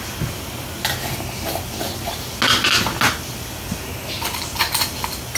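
Small plastic chalk paste jars and lids being handled and opened: light clicks and taps, with a brief cluster of sharp clicks about two and a half seconds in.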